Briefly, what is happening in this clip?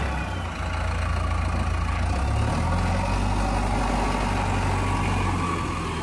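JCB 3DX backhoe loader's diesel engine working, its load and pitch shifting.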